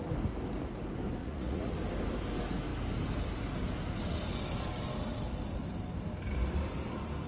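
Steady city street background noise: a low, even rumble of distant traffic with no distinct event, swelling briefly near the end.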